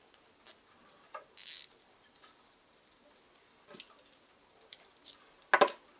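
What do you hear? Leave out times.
Hands handling a plastic cable tie and a Swiss Army knife.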